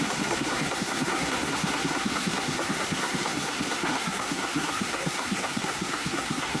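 Homemade tractor's small engine running under load with a fast, even chugging beat as it churns through mud.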